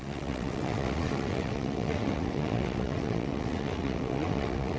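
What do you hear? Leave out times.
Sotetsu electric commuter train running at the station platform.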